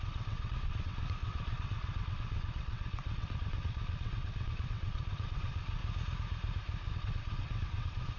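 Yamaha V Star 1300's V-twin engine idling steadily with the bike stopped in traffic, a fast, even low pulsing.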